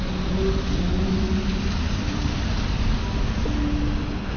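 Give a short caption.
Road traffic: a steady low rumble of vehicle engines.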